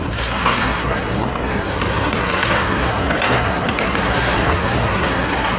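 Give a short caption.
Ice hockey play in an arena.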